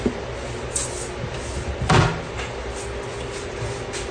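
A single sharp knock about two seconds in, a hard object handled in the kitchen, with a few faint ticks before it and a faint steady hum throughout.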